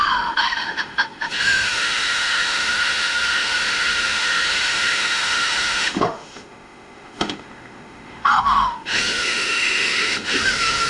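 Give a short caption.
LEGO Mindstorms EV3 robot's electric drive motors whining as it drives: a high, steady whine whose pitch slides as the robot starts moving.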